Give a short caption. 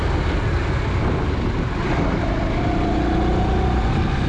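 Motorcycle riding slowly in street traffic: a steady engine rumble with road and wind noise.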